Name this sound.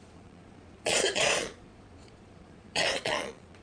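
cough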